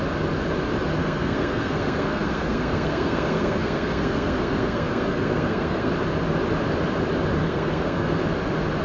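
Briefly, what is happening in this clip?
Montreal Metro MR-73 rubber-tyred train running at a steady speed through a tunnel, heard from inside the car: a steady rushing rumble with a faint low hum.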